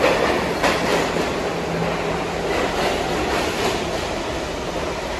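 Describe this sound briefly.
New York City subway train running in the station, its wheels clacking over rail joints.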